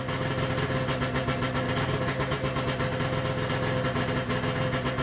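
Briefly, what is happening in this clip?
2002 Arctic Cat ZR 600 EFI snowmobile's two-stroke twin engine idling steadily.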